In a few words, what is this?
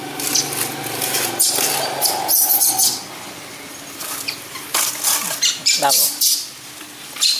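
monkey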